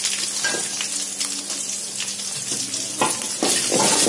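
Chopped shallots tipped into hot oil and ginger-garlic paste in a kadai, sizzling as they hit. About three seconds in, a perforated metal ladle starts stirring and scraping them against the pan with sharp clicks, and the sizzling grows louder.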